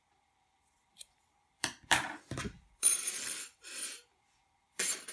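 Scissors snipping through yarn, then several short clatters with metallic clinks as the scissors and metal tools are handled and set down on a tabletop.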